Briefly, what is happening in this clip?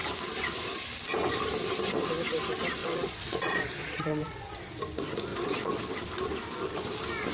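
Sliced onions sizzling in hot oil in an aluminium pot as they fry to brown, with a steel ladle stirring and clinking against the pot.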